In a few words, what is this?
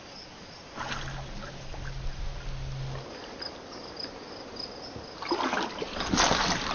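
canoe paddling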